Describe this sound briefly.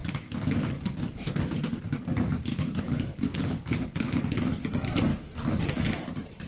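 Many basketballs being dribbled at once on a gym floor: a dense, continuous patter of overlapping bounces.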